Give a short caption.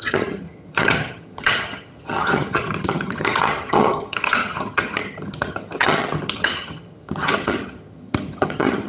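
Cosmetic bottles and jars, plastic and glass, knocking and clicking as they are picked up and set down on a bathroom counter and wooden tray.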